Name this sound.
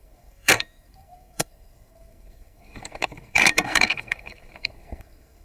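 airsoft rifle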